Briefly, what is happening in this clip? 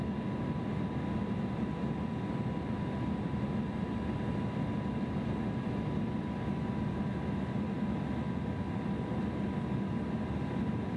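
Steady in-flight cabin noise of an Embraer E175 jetliner: the even drone of its wing-mounted General Electric CF34 turbofans and the airflow over the fuselage, with a thin steady whine above the rumble.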